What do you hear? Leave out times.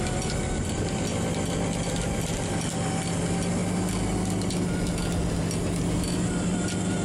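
A fishing boat's engine running steadily with a low hum, with a few scattered light clicks over it.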